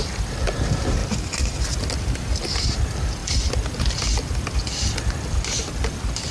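Fly line being stripped in by hand, a short hiss of line sliding through the fingers and rod guides repeated about once a second, with small clicks, over low wind rumble on the microphone.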